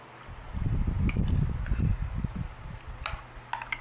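A metal spoon stirring thick creamy fruit salad in a bowl, with a few light clicks of the spoon against the bowl. A low rumble sets in about half a second in and dies down after about two seconds.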